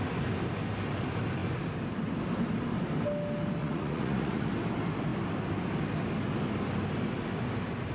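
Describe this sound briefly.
Steady cabin noise of a Boeing 777-300ER in flight: the even rush of air and engine drone inside the fuselage.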